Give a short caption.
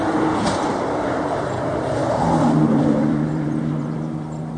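An engine passing.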